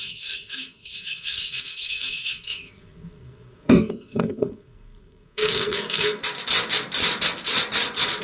Sound effects > Objects / House appliances
Metal Objects – Scraping and Rubbing Sounds
This snippet features various metal objects being scraped and rubbed together, recorded with an older mobile phone. The lo-fi quality captures a raw, abrasive texture, with sounds reminiscent of a grater, followed by sharp, repetitive tic-tic-tic sounds as a metal rod strikes another object. Perfect for adding harsh, industrial details or irritating background noise to your projects.